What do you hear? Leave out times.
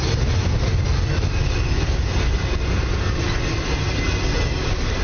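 Double-stack intermodal train's loaded well cars rolling past close by: a steady rumble of steel wheels on rail, with some clickety-clack over the joints.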